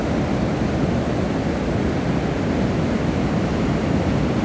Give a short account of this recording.
Sound of the waves, Very hot weather, Zoom H6+ Rode NT4